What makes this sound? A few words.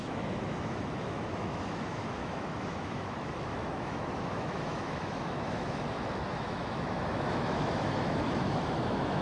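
gas jet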